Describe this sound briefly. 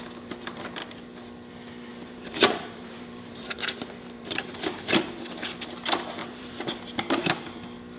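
Irregular small clicks and taps of a hex key turning a screw to hold a front speaker in a motorcycle fairing, metal tool knocking against the mount and plastic.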